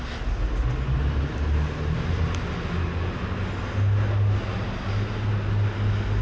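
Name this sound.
engine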